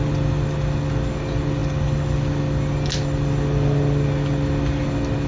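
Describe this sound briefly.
Rubber bands being stretched and snapped onto a watermelon.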